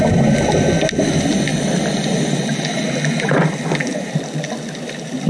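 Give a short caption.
Muffled underwater rumble and gurgle of a scuba diver's exhaled bubbles from the regulator, heard through a camera housing.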